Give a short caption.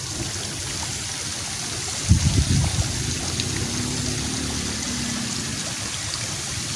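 Steady rushing outdoor noise.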